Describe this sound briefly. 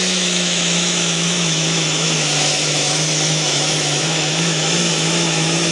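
Super stock pulling tractor's engine running flat out under load during a pull.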